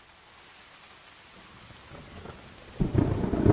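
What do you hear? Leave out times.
Steady rain with two rolls of thunder.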